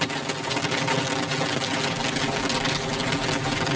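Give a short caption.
Raindrops beating on a window pane.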